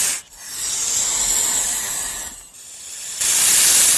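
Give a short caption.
Snake hissing: three long hisses, the first and last loud.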